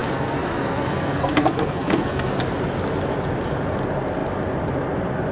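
Steady rushing noise, with a few light clinks and taps between about one and a half and two and a half seconds in as cooked string beans slide from the pan onto a plate.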